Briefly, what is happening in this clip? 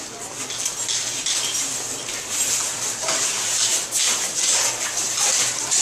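Steel rapier blades clicking and scraping against each other in a fencing bout, a quick irregular run of sharp clicks, with spectators talking.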